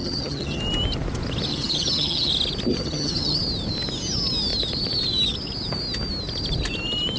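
Snowy owl chicks giving thin, high begging calls, many short falling chirps overlapping one another. A soft thump comes about two and a half seconds in.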